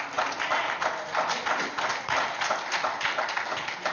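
Congregation clapping, a quick irregular patter of many hands, with one sharp knock a little past halfway.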